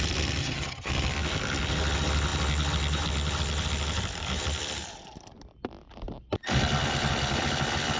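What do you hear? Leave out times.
Power tool running small 7 mm screws out of a plastic steering-column trim panel, in two runs.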